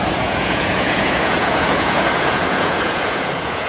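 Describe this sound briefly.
EP07 electric locomotive hauling two passenger coaches passing at speed, its wheels rumbling on the rails.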